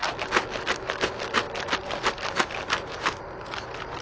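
Zip-top MRE beverage pouch shaken hard to mix instant coffee powder, rustling in a fast even rhythm of about four to five shakes a second. It stops about three seconds in.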